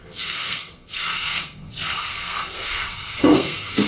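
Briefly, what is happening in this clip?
Hands rubbing gel through wet curly hair: faint, soft rubbing strokes in short patches.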